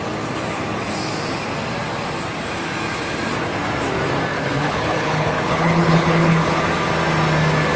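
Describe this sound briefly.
Diesel engine of a Scania R480 eight-wheel hook-lift truck running while the hydraulic arm tips its container.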